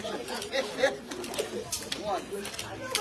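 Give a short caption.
Many people talking at once as a congregation greets and hugs, with a couple of sharp claps or knocks.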